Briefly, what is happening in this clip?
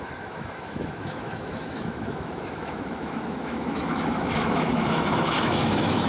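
Trains passing close by on the main line: an electric Pendolino and a charter train double-headed by two Class 47 diesel locomotives with their Sulzer V12 engines. The rumble builds to its loudest.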